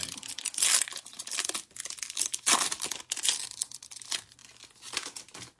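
Foil trading card pack wrapper crinkling in irregular bursts as it is opened by hand, dying away just before the end.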